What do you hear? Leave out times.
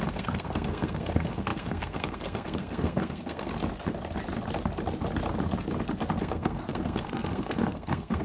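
A flock of young racing pigeons pecking grain off a loft floor: a dense, steady clatter of beak taps and scattered seeds.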